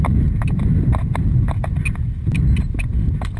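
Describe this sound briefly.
Wind rumbling on a helmet camera's microphone as an event horse gallops cross-country.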